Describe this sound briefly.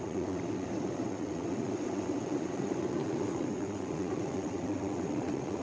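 Steady cabin noise inside an airliner climbing after take-off: a dense drone of engines and rushing air, with a thin high whine held steady over it.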